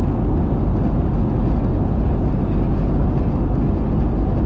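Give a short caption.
Steady in-flight cabin drone of an Airbus A220, heard from a window seat beside its Pratt & Whitney PW1500G geared turbofan engine. The sound is even and unchanging, heaviest in the low bass.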